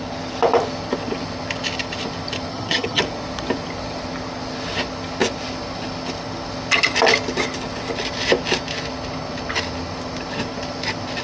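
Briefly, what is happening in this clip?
Hand screwdriving on a DLP television's colour wheel housing: scattered sharp clicks and taps of the screwdriver and screws against the housing's plastic and metal as the screws are set and driven in, a few of them much louder than the rest. A faint steady hum runs underneath.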